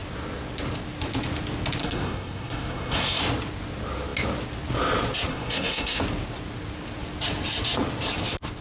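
A few clicks of pocket calculator keys being pressed, then a felt-tip marker scratching on notepad paper in several short strokes as numbers are written.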